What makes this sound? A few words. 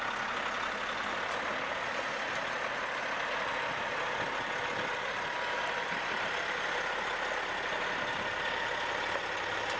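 truck engine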